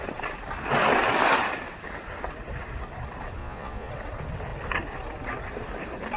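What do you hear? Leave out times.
Ski edges scraping across firm groomed snow with each turn.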